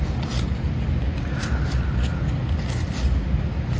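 Cardboard baseball trading cards being slid one by one off a handheld stack, rustling against each other with a few soft ticks.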